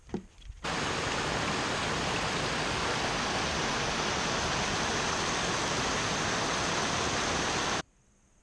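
Creek water cascading over rocks: a loud, steady rush that cuts in abruptly about a second in and cuts off abruptly about a second before the end.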